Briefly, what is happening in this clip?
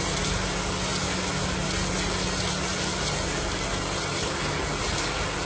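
Laser marking machine running while it engraves lettering into a metal firearm receiver: a steady hiss over a low hum.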